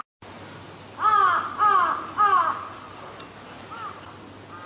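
A crow cawing: three loud, evenly spaced caws about a second in, then two fainter caws near the end.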